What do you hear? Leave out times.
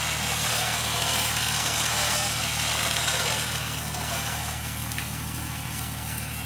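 Off-road 4x4's engine idling steadily.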